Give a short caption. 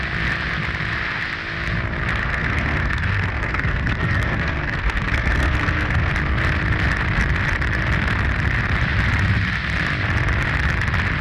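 KTM 530 EXC-R single-cylinder four-stroke enduro engine running under load at speed, with a steady rush of wind and road noise.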